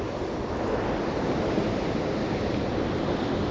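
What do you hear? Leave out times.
Ocean surf washing and breaking against the boulders of a rock wall, a steady rush of water with wind buffeting the microphone.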